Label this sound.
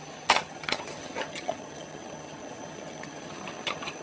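liquid pouring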